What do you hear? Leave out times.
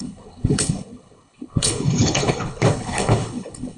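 Plastic clicks and clatter as the Alienware M17x laptop chassis is handled and turned over.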